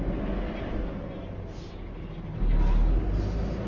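Front-engined Yangtze River city bus engine running with a deep, steady rumble that gets louder about two and a half seconds in, as the bus pulls harder. A few short hisses sound over it.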